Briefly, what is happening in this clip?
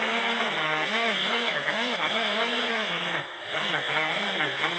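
FPV quadcopter's electric motors and propellers whining, the pitch rising and falling continually as it manoeuvres.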